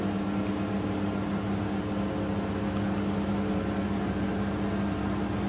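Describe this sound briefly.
Washing machine's drain pump running with a steady electric hum while the drum stands still.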